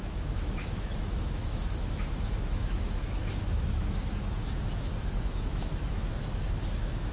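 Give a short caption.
Steady high-pitched insect chorus of outdoor insects, over a low steady rumble on the microphone.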